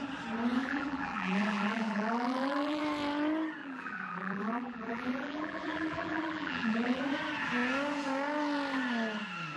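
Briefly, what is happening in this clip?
Car drifting: the engine is held high in its revs, rising and falling over and over, while the rear tyres squeal.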